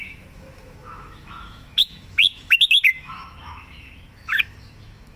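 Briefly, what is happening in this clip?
Red-whiskered bulbul singing.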